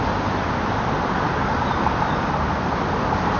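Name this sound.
hand slap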